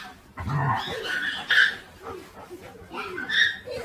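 Two dogs play-fighting, letting out a few short bursts of growls and whiny yips, with a deeper growl about a second in.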